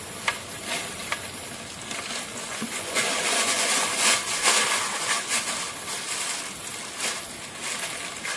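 Knife cutting through a slab of homemade nougat resting on plastic wrap: a soft, crackling scrape, loudest for a few seconds in the middle, with a couple of light clicks in the first second and a half.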